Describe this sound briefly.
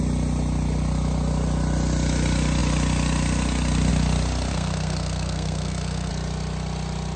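Small single-cylinder gasoline engine of a Predator 2-inch trash pump running steadily at full throttle while pumping, with a rushing hiss of water jetting from the discharge and splashing on grass.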